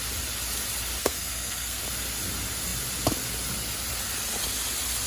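Steady low sizzle of food frying in pans over a low gas flame, with a hamburger bun toasting in a little mayonnaise. Two faint taps come about a second and about two and a half seconds in.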